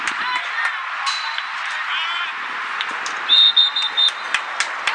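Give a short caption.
Scattered shouting voices of players and onlookers over a steady outdoor background noise.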